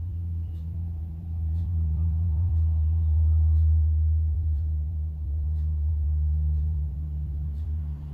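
A low, steady droning hum with a few held tones, growing louder about one and a half seconds in, with faint crinkles of baking paper being handled.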